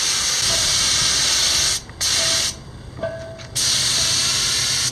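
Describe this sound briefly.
Compressed-air paint spray gun with a top-mounted cup hissing steadily as it sprays paint.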